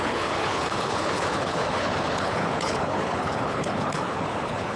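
Steady outdoor background hiss of wind and distant surroundings, with a few faint clicks scattered through it.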